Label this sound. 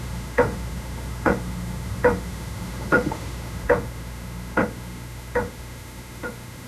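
clock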